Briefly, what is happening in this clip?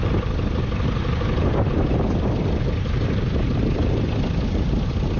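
1959 Ferguson FE35's 2.3-litre four-cylinder diesel engine running steadily under load as it pulls a two-furrow mounted plough through the soil.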